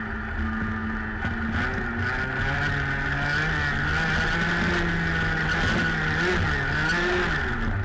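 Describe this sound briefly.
Rotax Max 125 cc two-stroke kart engine running hard on track, its note climbing and falling with the throttle.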